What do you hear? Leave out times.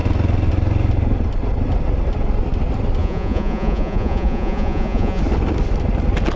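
Mondial RX3i Evo's single-cylinder engine running steadily as the motorcycle rides slowly over a gravel dirt road, with a heavy low rumble and tyre noise on the loose surface.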